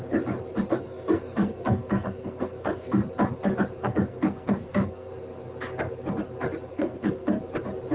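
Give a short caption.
Typing on a computer keyboard.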